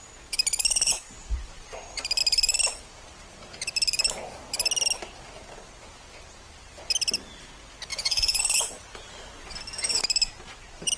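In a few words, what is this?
monkey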